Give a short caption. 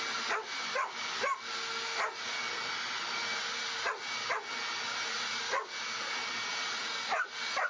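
Dog barking repeatedly in irregular quick runs at a running vacuum cleaner, over the vacuum's steady loud drone with a constant hum.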